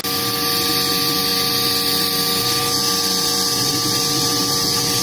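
Atezr P10 Combo 10 W diode laser engraver running while it cuts plywood: a faint, steady hum with a few constant tones, starting suddenly a moment in.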